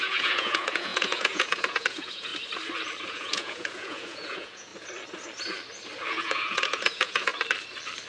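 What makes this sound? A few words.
bird flock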